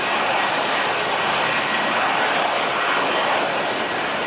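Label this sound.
jet airliner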